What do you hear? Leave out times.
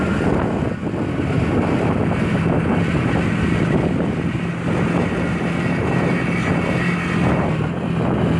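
Motorcycle engine running while riding, with road and wind noise.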